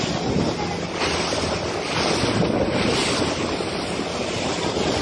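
Wind buffeting the microphone over the steady wash of sea water around a boat under way, with the gusts swelling and easing.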